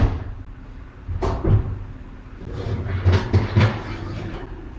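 Oven door being opened and a metal baking sheet pulled out off the oven rack: a few sharp knocks and clatters, several of them close together about three and a half seconds in.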